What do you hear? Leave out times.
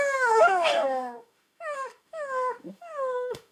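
Dog howling: long calls that slide down in pitch.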